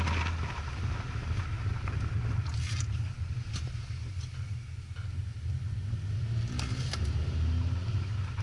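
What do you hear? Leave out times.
Honda Fit's 1.5-litre four-cylinder engine through a Buddy Club titanium axle-back exhaust, heard from inside the cabin while driving: a low drone whose pitch climbs several times as the car pulls through the gears. A few sharp clicks sound over it.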